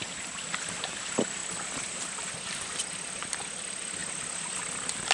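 Outdoor ambience of a wet, grassy mountain road: a steady hiss with a thin, high, unbroken insect tone, and scattered light taps and ticks, the loudest about one and a half seconds in and near the end.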